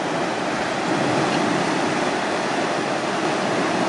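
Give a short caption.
Water released through the sluices beneath closed steel lock gates, churning and boiling up into the canal in a steady, loud rush.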